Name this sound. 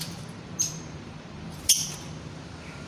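lovebird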